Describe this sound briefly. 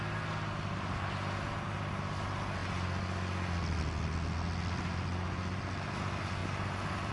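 Large tractor's diesel engine running steadily under load as it pulls a hydraulic land-levelling scraper through sandy soil.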